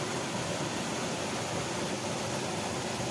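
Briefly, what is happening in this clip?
A small waterfall pouring over rocks into a pool: a steady rush of falling water.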